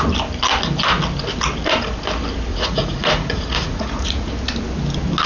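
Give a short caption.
Close-miked chewing with wet lip smacks and mouth clicks as food is eaten by hand.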